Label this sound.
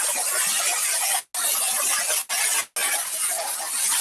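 hose spray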